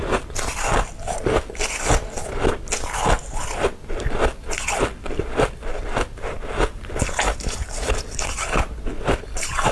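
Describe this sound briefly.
Crushed white ice being bitten and chewed by mouthfuls close to a clip-on microphone: a dense, continuous run of crisp crunching and crackling.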